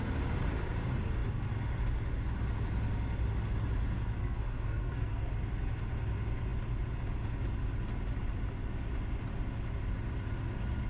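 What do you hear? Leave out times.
Steady low drone of a vehicle driving on the highway: engine and road noise that holds level throughout.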